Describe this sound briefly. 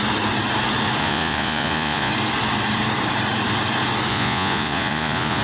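A Deutz-Fahr 100 hp tractor's diesel engine running steadily under load as it pulls a Maschio Extreme 266 HTI round baler, with the baler's pickup and rollers working along with it.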